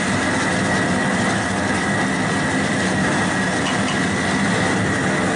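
Dual-flame propane cooker burner running at full, a steady loud roar, heating a big stockpot of water at the boil.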